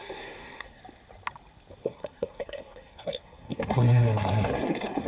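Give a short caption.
A diver breathing through a scuba regulator underwater.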